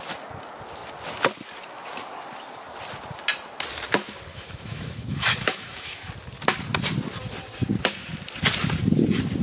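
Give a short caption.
Axe splitting firewood rounds.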